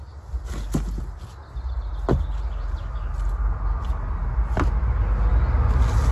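Loose old bricks knocking against each other as they are picked up and set down, about five sharp clacks spread out, over a steady low rumble.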